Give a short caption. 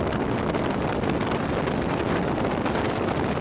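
Steady rush of wind and running noise from a bass boat at high speed, about 50 to 75 mph, with no distinct engine note standing out.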